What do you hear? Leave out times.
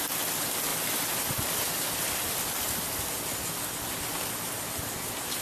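1979 Casablanca Columbia II ceiling fan running at speed: a steady hiss of air from the spinning blades over a faint low motor hum.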